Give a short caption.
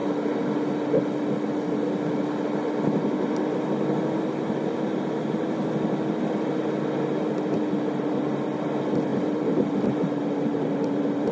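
Car driving at a steady speed: a constant engine drone with an even hum of tyre and road noise, unchanging throughout.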